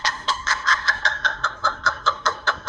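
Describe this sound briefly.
Shrill, cackling laughter from a woman: a rising squeal.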